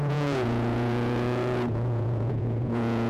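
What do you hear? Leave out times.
Renault Twingo Twin'Cup race car's four-cylinder engine heard from inside the cabin: held at high revs.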